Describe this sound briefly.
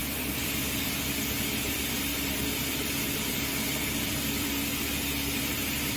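Ninja countertop blender running, puréeing chopped onion, bell peppers and red chilies with a little broth.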